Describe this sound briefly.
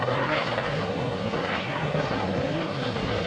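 Military jet aircraft's engine noise.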